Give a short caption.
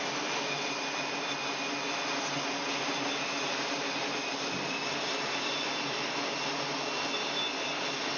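F/A-18 jet engines running on a carrier flight deck: a steady, loud rush with a high whine layered over lower engine tones.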